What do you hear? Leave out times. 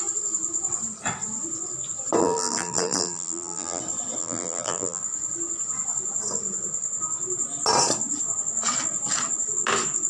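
Metal spoon clinking, knocking and scraping against a kadai and a stainless-steel bowl while food is served out.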